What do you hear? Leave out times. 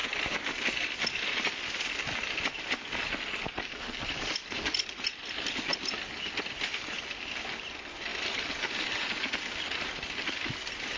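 Continuous rattling and road noise from a bicycle being ridden along a city street, full of small knocks and clatters.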